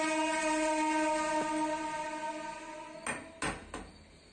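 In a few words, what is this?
tone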